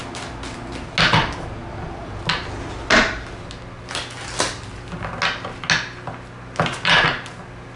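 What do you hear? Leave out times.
A tarot deck being shuffled by hand, giving irregular sharp slaps and clicks of cards against each other, about a dozen in all, some close together in pairs. A faint steady low hum runs underneath.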